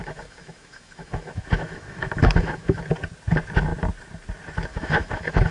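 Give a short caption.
Irregular crunching and knocking as a horse and a person walk through dry crop stubble, mixed with rubbing and knocking from a helmet-mounted camera that is too heavy for the helmet.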